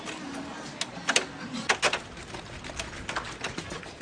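Irregular sharp clicks and knocks over a steady background hum, from a handheld phone camera being carried and jostled while walking.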